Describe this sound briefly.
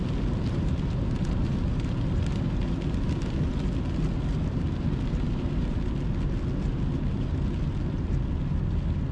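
Steady road and engine noise inside a moving car driving on a wet road in rain, with fine ticks scattered through it.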